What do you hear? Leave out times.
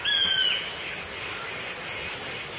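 Wild birds calling over a steady outdoor hiss: scattered short chirps, and three louder calls that slide down in pitch.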